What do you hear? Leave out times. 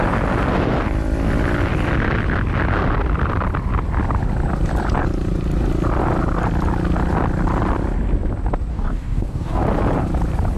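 Off-road motorcycle engine running under way on a rough dirt track, its revs rising and falling as the throttle is opened and eased off several times.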